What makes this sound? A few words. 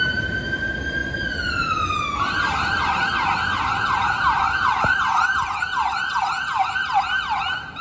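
siren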